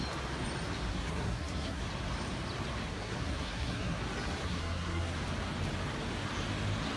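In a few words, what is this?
traffic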